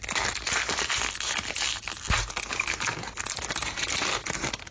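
Foil wrapper of a 2015-16 O-Pee-Chee Platinum hockey card pack being torn open and crinkled by hand: a dense crackle of foil, with one sharp louder crack about halfway through.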